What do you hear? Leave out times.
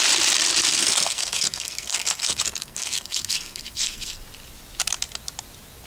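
Brown baking paper crinkling and rustling as it is handled and folded around a ball of bread dough. A few light taps and clicks come first.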